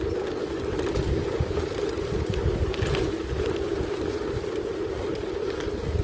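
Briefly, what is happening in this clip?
Steady rolling hum of tyres running along a hard-packed forest track, with wind rumbling on the microphone.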